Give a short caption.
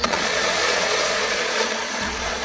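Electric power tool cutting through a truck's steel bump-stop mount, running in long bursts.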